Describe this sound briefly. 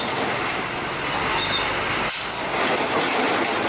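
Road traffic crossing railway tracks: truck engines and motorcycles running as they drive over the level crossing, in a steady mix of engine and tyre noise.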